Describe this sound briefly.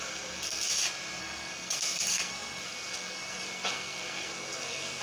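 Arc welding the joints of a tubular steel window grill frame: a steady crackling hiss.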